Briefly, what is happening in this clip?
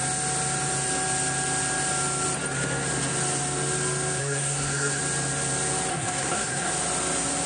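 Heavy truck engine running steadily.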